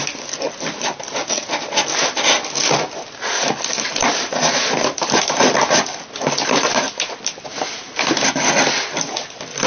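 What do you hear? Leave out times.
Scissors cutting and scraping through thick layers of packing tape on a cardboard box.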